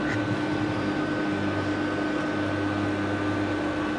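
Steady background hum and hiss, with a constant high whine and a lower steady tone, like a fan or air conditioner running. No distinct handling or tool sounds stand out.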